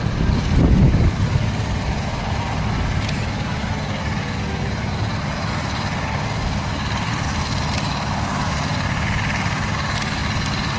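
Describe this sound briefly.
Massey Ferguson 400 combine harvester running close by, a steady mechanical drone of engine and threshing gear, mixed with a tractor engine.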